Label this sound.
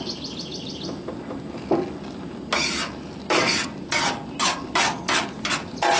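spoon on pan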